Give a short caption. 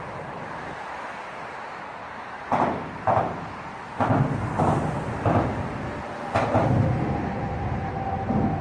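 Cars driving over a bridge expansion joint, heard from under the deck: each crossing is a sharp thump, often two in quick succession as the front and rear wheels drop into the joint's gap, about a dozen in all over a steady traffic rumble.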